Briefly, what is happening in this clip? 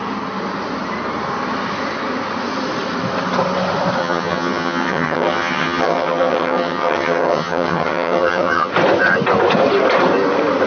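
Dump truck tipping a load of rock and soil: the truck's engine noise swells as the bed rises.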